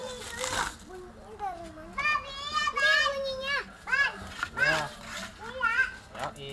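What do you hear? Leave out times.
Children chattering in high voices around a street drinks cart.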